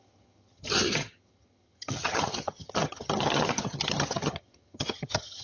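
A white paper bag crinkling and rustling as it is handled and opened. There are two short rustles early, then dense crinkling from about two seconds in, with a brief pause near the end.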